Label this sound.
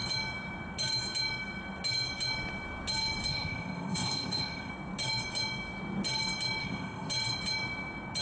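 crossing bell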